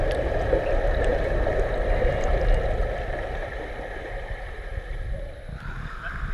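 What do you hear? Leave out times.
Steady underwater rush of water around a camera moving through a swimming pool.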